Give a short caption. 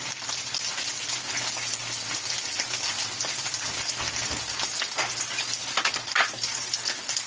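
Food frying in hot oil: a steady sizzling hiss dotted with small crackling pops.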